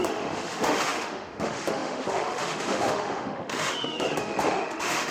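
Aerial fireworks going off one after another: a dense, continuous crackle of bursting shells with repeated sharper bangs, and a high whistle falling slightly in pitch about four seconds in.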